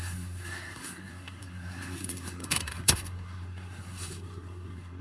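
A steady low hum from a running motor or engine, with two sharp clicks about two and a half seconds in.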